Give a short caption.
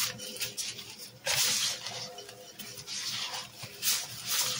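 A sponge squeezed and swished by a rubber-gloved hand through wet, pasty cleaning powder.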